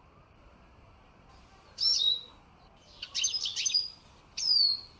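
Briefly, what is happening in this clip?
Eurasian siskin calling: clear, high whistled calls, each dropping in pitch.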